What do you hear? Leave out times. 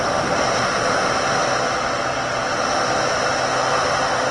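Wind rushing over the microphone of a camera on a moving motorcycle, with the Benelli 150S's single-cylinder engine running steadily underneath at cruising speed.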